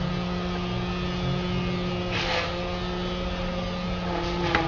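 Steady electrical mains hum, with faint rustling from hands handling the wiring inside a towing-mirror housing about halfway through and a short click near the end.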